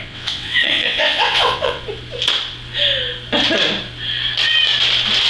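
Soft, indistinct talking and a little laughter, with a few sharp taps and clicks of grocery packaging being handled, over a steady low hum.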